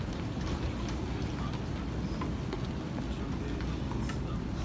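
Steady rain: a faint, even hiss with irregular drops ticking through it.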